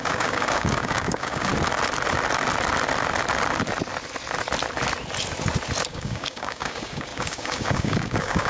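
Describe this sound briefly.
Bicycle riding over a rough dirt and gravel track, picked up by a camera on the handlebars.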